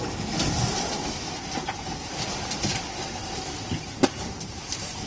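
Gusty wind rushing over the microphone, rising and falling, over a faint steady hum, with one sharp click about four seconds in.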